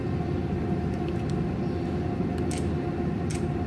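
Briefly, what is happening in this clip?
A few sharp metal clicks as the steel parts of a lube pump head are handled and worked loose.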